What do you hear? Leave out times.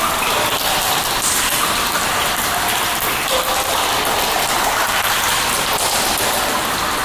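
Water drops falling and dripping into pools in a cave: a continuous patter of drips. A few louder drips stand out, some with a short ringing pitch.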